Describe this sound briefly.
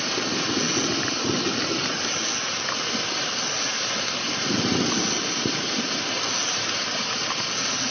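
A 36-inch Morning Glory sparkler burning with a faint, steady hiss, with a few small crackles from the spitting sparks.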